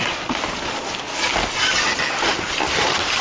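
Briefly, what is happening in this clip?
Cardboard box and polystyrene foam packing being handled and pulled apart by hand: scattered rustles and knocks.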